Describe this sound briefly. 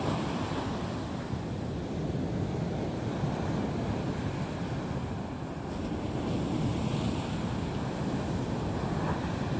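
Sea waves breaking and washing onto the shore.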